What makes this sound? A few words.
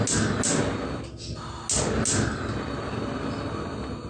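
gas stove igniter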